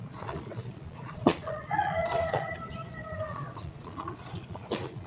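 A rooster crowing once: a single drawn-out call of about two seconds, faint, starting about one and a half seconds in. Just before it comes a sharp click or knock, the loudest single moment, with a weaker one near the end.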